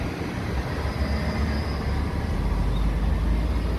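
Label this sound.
bus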